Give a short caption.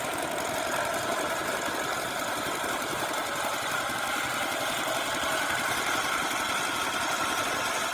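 The 12 HP single-cylinder diesel engine of a power tiller running steadily under load as it churns through flooded paddy mud, with a fast, continuous knocking beat.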